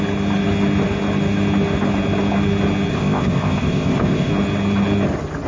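Samsung washing machine running on a heavy wash cycle: a steady motor hum with a high whine over it, which stops about five seconds in.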